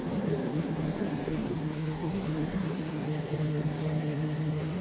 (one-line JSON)
{"title": "淡金公路, 新北市石門區德茂里 - In the bus station", "date": "2016-04-17 07:37:00", "description": "In the bus station, Traffic Sound\nZoom H2n MS+XY", "latitude": "25.28", "longitude": "121.52", "altitude": "18", "timezone": "Asia/Taipei"}